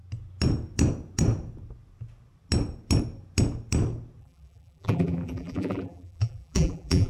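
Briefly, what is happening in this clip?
Hammer tapping a steel socket used as a driver in the housing of a Vickers VTM42 hydraulic power-steering pump, seating the new shaft seal. Sharp ringing taps come in bursts of three or four.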